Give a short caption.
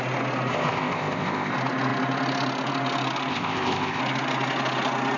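Tracked armoured vehicles (Bradley Fighting Vehicles) rolling past at low speed.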